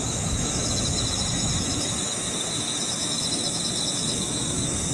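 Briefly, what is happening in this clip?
Insects calling.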